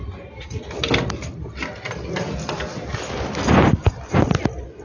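Scattered metallic clinks and rattles as a pet monkey handles a ring of keys and its chain, the loudest cluster a little under four seconds in.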